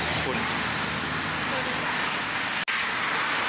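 Steady road traffic noise with a low, continuous drone, cut off for an instant about two and a half seconds in.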